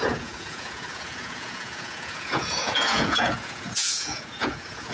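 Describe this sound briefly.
Automated side-loader garbage truck working curbside, its engine running while the hydraulic arm handles the carts.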